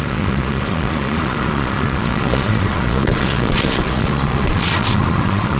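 Steady low background hum with several sharp knocks or clicks in the second half, the loudest about three and a half seconds in.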